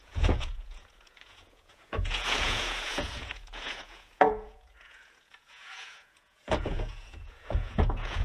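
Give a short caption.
Wooden roof poles being handled and laid side by side: repeated knocks and thuds of pole against pole, and scraping as they slide into place.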